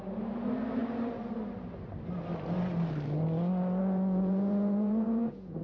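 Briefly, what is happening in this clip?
Lancia Delta S4 Group B rally car's twin-charged four-cylinder engine under hard acceleration.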